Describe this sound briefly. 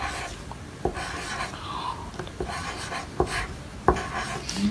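Pencil writing on paper.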